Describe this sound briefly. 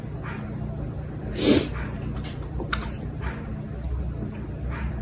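Baby English angora rabbits moving about a pen: faint scattered taps and scuffles from their feet and the things they bump.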